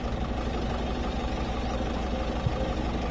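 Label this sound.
engine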